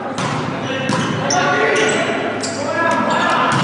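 Volleyball being played on a gym floor: a quick series of sharp knocks of the ball being struck and hitting the hardwood, with players' voices calling out, echoing in the large hall.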